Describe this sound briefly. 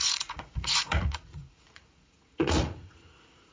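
Scattered metal clicks and knocks from a scrench working the bar nuts and chain tensioner of a Stihl 660 chainsaw as the chain is slackened.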